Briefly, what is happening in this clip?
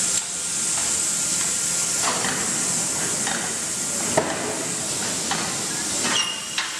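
Reducer roll (forging roll machine) working a heated billet: irregular clanks and knocks of the rolls and the steel.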